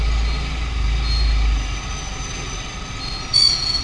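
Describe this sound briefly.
Busy street traffic heard from a moving motorcycle: engines of motorbikes, auto-rickshaws and cars, with wind rumbling on the microphone.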